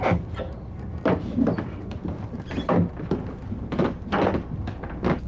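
A door being handled: about six short knocks and thuds, spaced irregularly a second or so apart.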